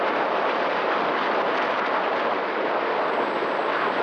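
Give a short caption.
Loud, steady rush of airflow buffeting the RunCam 2 action camera's microphone aboard a Horizon Hobby Opterra RC flying wing in flight, with a faint steady whine from its electric motor and propeller underneath.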